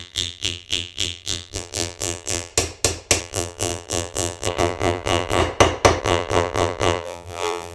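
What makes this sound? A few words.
hand tool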